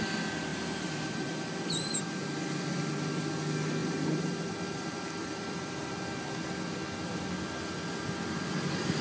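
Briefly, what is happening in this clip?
Otter pup squeaking a few times in short, high chirps over a steady low hum.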